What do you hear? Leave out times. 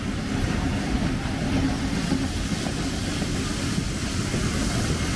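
Steam-hauled train passing slowly: a steady rumble of wheels on the rails, with scattered clicks.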